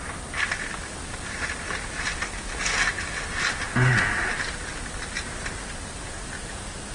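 Scattered light clicks and handling rustles, several seconds apart, in a quiet room, with a brief low hum about three and a half seconds in.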